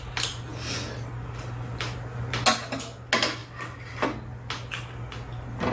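Spoons and chopsticks clinking and tapping against ceramic bowls and a metal tray while eating: irregular short clinks, roughly one every half second to second, over a steady low hum.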